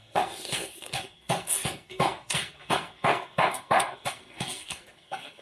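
A person chewing a mouthful of steamed crab with loud, wet mouth smacks, about three a second, growing fainter near the end.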